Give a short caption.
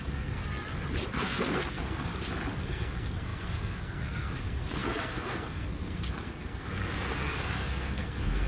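Small waves lapping and washing up onto a sandy beach, a few soft rushes of surf, with wind rumbling on the microphone.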